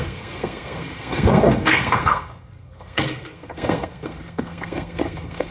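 Cardboard shipping carton being lifted and slid off foam packing, with cardboard rubbing and scraping, loudest about one and a half seconds in. After a brief pause, knocks and rustles as a smaller cardboard box is lifted out of the foam.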